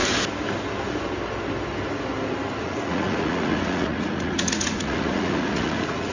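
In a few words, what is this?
sizzling pan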